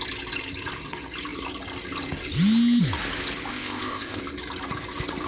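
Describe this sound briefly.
Water from a double cascade aquarium filter splashing and trickling steadily back into the tank, stirring in bubbles that aerate the water.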